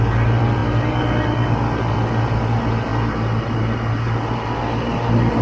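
1967 Ski-Doo Olympique 250's two-stroke engine running steadily as the sled rides through deep snow.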